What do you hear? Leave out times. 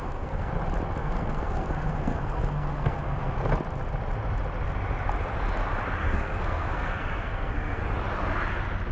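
Bajaj Pulsar 200 DTSi single-cylinder engine on its stock exhaust, heard from the rider's position with wind noise, running low and rough as the bike rolls off the throttle and slows.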